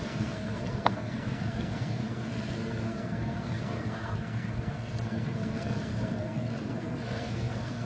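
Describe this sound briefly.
Racing hydroplane engines running steadily out on the course.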